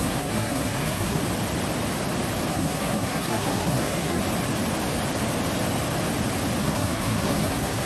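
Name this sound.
waterfall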